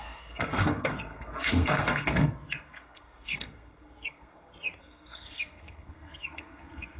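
Knocking and scraping of the washing machine's top cover being lifted off, with one sharp knock. After that, a small bird chirping: a run of short falling chirps at roughly two a second.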